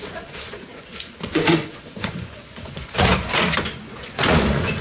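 Refrigerator door and its contents being handled: a few sharp knocks and thuds, the loudest about three seconds in and near the end.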